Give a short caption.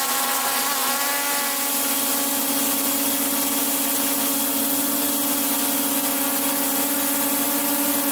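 Propellers and motors of a DJI Mavic 2 Pro quadcopter drone heard at very close range from a camera mounted on top of it.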